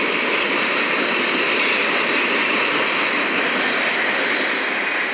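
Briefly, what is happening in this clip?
Union Pacific manifest freight train's hopper cars rolling past on the rails, a steady rushing clatter of steel wheels on track.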